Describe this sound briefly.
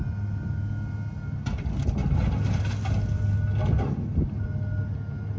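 Car crusher at work: its engine runs steadily while a car body is crushed.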